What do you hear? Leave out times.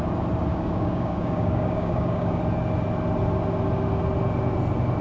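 Solaris Urbino 12 III city bus's Euro 6 diesel running, a steady low hum with a whine that drifts slowly up and down in pitch.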